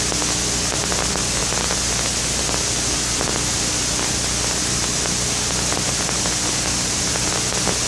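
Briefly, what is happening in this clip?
Steady videotape hiss with a low mains hum and scattered faint clicks and crackles, the noise floor of a dubbed tape with no sound from the scene.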